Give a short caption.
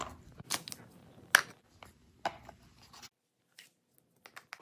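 Small hard-plastic connector brackets handled and set down on wooden furniture panels: scattered clicks and taps.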